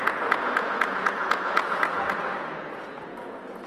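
Spectators applauding, with sharp claps standing out at about four a second. The applause dies away about two seconds in, leaving quieter hall background.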